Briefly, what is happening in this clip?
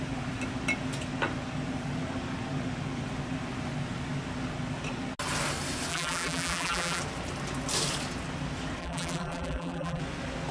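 A steady low machine hum.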